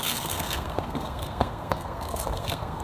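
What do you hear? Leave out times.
Rustling and crinkling of the Bronco soft top's fabric as it is pulled and worked by hand, with scattered small clicks.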